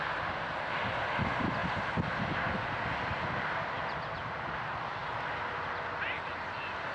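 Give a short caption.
Outdoor ambience on an open field.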